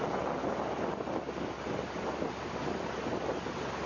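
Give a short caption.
Steady rush of wind buffeting the microphone and water streaming past the hull of a wooden longtail boat under way.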